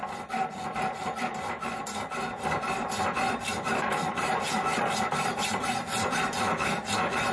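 Small hand saw rasping back and forth through the wire of a metal wire shelf, in quick even strokes of about four or five a second.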